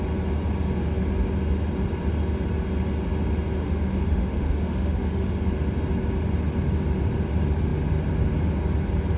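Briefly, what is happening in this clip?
Airliner cabin noise during taxi: the jet engines at low taxi power give a steady hum and low rumble, with a thin high whine held throughout.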